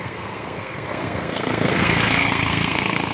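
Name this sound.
road traffic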